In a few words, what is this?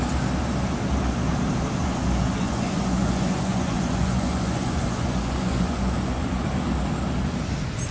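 vehicle engine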